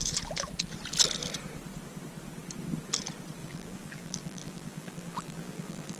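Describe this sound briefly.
Water trickling and dripping around a kayak, with scattered light knocks and splashes as a small striped bass is brought aboard by hand.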